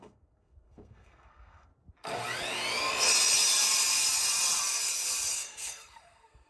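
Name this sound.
miter saw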